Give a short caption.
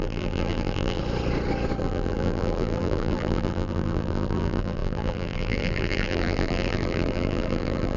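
Kart engine heard onboard at racing speed.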